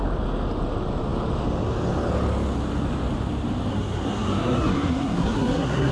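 Steady wind rumble on a bicycle-mounted camera's microphone while riding, mixed with the engines of passing cars and a jeepney; an engine hum grows stronger near the end.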